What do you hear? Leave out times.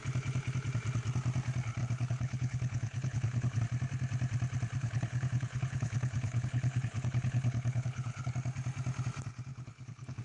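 Kawasaki ER-6n's 649 cc parallel-twin engine running through an Arrow Race-Tech aluminium silencer with a carbon end cap and matching headers, dB killer fitted and no catalytic converter.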